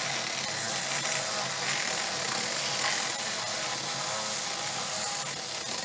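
Mini cordless electric chainsaw with a brushed motor running and cutting lengthwise along the grain of a wooden board (a rip cut), the chain rasping steadily through the wood. It stops suddenly near the end.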